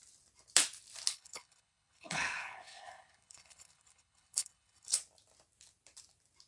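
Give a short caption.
Plastic wrapping being torn and peeled off a disc case by hand: a series of faint, scattered crinkles and short rips.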